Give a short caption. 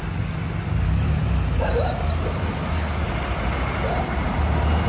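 Street traffic with a concrete mixer truck driving past.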